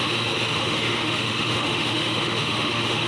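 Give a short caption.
Corn sheller powered by a Kubota stationary diesel engine running steadily under load, with a continuous rattling hiss as cobs are fed through the threshing drum and shelled.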